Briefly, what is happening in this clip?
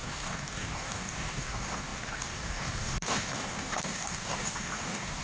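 Shallow stream water trickling steadily over rocks, with a few low rumbling thumps and scattered sharp clicks.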